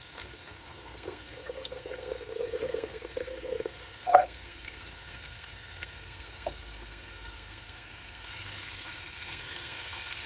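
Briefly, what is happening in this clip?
Vegetables sizzling in a Ridgemonkey pan as canned chickpeas are tipped in from the tin.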